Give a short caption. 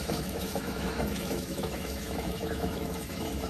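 Gasoline pouring from a plastic jug through a metal funnel with a filter screen, a steady splashing stream that slowly weakens as the jug empties.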